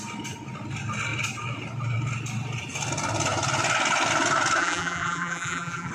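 Diesel-electric locomotive engine running with a steady low hum as the train approaches at a distance. A swell of rushing noise builds about two and a half seconds in and fades again near the end.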